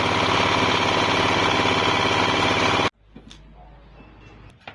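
Electric surface planer (jointer) running at full speed, a loud steady machine noise that cuts off abruptly about three seconds in. After that, a faint low hum and a few light clicks.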